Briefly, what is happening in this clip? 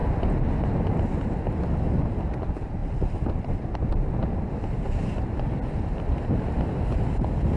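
Airflow rushing over the microphone of a camera carried by a paraglider pilot in flight: a steady, deep wind rush with a few faint clicks.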